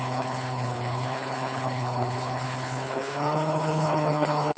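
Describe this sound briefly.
Husqvarna 395XP two-stroke chainsaw with a 36-inch bar and skip-tooth square-chisel chain, running at full throttle as it rips a long cut down a wide log in an Alaskan chainsaw mill. Its pitch sags and recovers several times as the cutting load changes.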